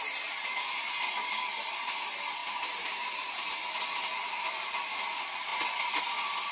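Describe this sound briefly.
Sawmill band saw running with a steady high whine.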